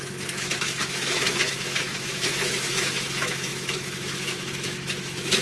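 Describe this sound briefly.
AGR Leopar 10 mulcher-shredder, driven by a tractor's engine, shredding pruned orchard branches: the engine runs steadily under load beneath a continuous crackling and crunching of wood. The crunching swells into several louder surges as thicker branches go in.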